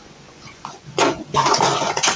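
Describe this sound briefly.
Packaging being handled as items are taken out of a small cardboard box.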